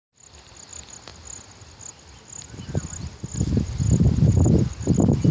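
Insects trilling in a steady, high-pitched, finely pulsing chorus. From about two and a half seconds in, louder low, irregular rumbles from wind buffeting the microphone come over it.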